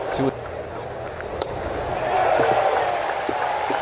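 Ballpark crowd murmur with a single sharp pop about one and a half seconds in, a pitched baseball smacking into the catcher's mitt on a strikeout pitch.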